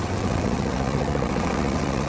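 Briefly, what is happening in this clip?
Wood chipper running steadily while it draws in and chips a small birch tree, branches and leafy twigs fed through the infeed.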